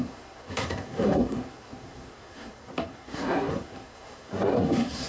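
A bar of base prep ski wax rubbed against the hot plate of a waxing iron in a few short scraping strokes, melting wax to drip onto the ski base.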